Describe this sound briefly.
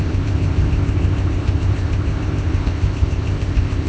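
A line of first-generation Acura NSX sports cars with their V6 engines idling: a steady low engine hum with no revving.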